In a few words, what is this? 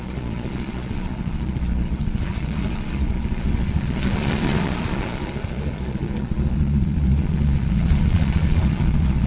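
waves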